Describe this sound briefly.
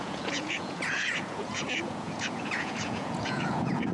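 Birds calling: many short, quick calls one after another.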